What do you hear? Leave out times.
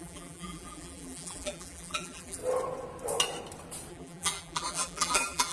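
Boiled chana dal poured out of a steel pressure cooker into a kadai of cooked spinach, with wet sloshing and metal scraping.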